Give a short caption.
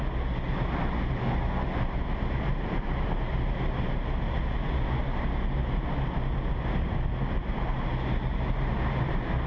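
Steady rush of high-speed air in an indoor skydiving vertical wind tunnel's flight chamber while flyers are in the airflow, with a low hum underneath.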